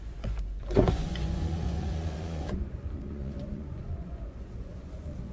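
A car's electric window motor running for nearly two seconds: it starts with a click about half a second in, whirs steadily, and cuts off suddenly. A low steady rumble runs underneath throughout.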